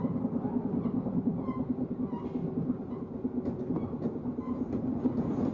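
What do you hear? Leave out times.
Shizuoka Railway 1000 series electric train running steadily: a continuous rumble of wheels on rail, with a few faint clicks scattered through it.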